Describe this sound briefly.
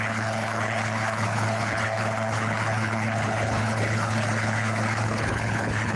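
Sikorsky S-76 twin-turbine medical helicopter running at flight rpm on the ground, with a steady rotor hum and turbine whine.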